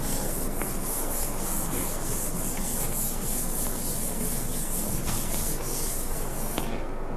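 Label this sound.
rubbing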